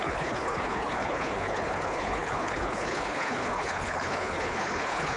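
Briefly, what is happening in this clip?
Steady rush of flowing canal water, an even hiss-like noise that holds level throughout.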